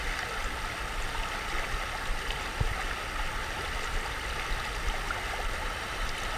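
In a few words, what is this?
river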